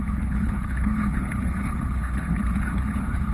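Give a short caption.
Turbocharged 2013 Polaris Dragon snowmobile's two-stroke engine running hard under way.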